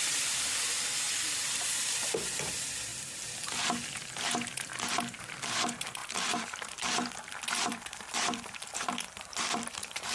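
Kitchen sounds: food sizzling in a hot pan for the first three and a half seconds, then a run of regular knocks about every two-thirds of a second.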